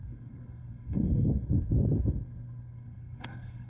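A seven iron striking a golf ball: one sharp, short click about three and a half seconds in. Before it, in the middle, comes a louder burst of low rumbling noise, and a steady low hum runs underneath.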